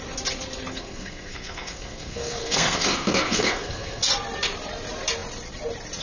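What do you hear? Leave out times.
Steel shelf rack being handled during assembly: scattered light metallic clinks and knocks from the frame and mesh panels.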